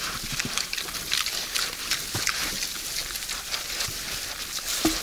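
Wild boars feeding at bait: steady crunching, chewing and rustling as they root and eat, with one short, louder grunt near the end.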